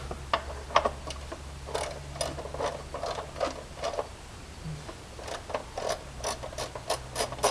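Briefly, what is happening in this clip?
Hand socket ratchet clicking as the 10 mm timing-cover bolts are turned out.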